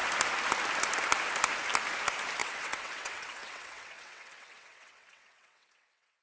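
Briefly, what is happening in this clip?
Audience applauding, with a few sharper individual claps standing out.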